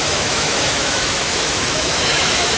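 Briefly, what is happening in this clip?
A steady, loud rushing noise like falling water, even across low and high pitches, with no clear calls standing out.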